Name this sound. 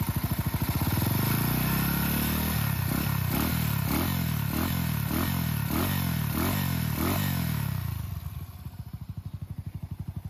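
motorcycle engine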